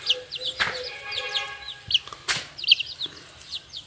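A flock of young chicks peeping: many short, high cheeps that slide downward in pitch, overlapping steadily. Two sharp clicks stand out, about a second in and two and a half seconds in.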